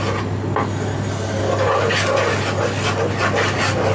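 Wooden spatula stirring and scraping a milk mixture around a non-stick pan, with one sharp knock of the spatula on the pan about three-quarters of a second in, then quick repeated scraping strokes, about four a second.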